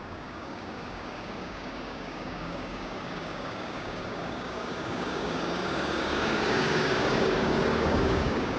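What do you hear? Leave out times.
Road traffic passing.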